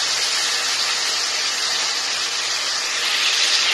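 Onion, ginger-garlic and spice masala sizzling steadily in a non-stick frying pan, with a little water just added to the hot oil. The sizzle swells slightly near the end.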